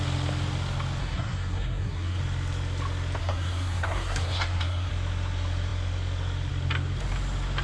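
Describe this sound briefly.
Kubota mini excavator's diesel engine running steadily as it digs and shifts soil. Occasional short clunks and knocks of the bucket working the dirt and stones come over the engine.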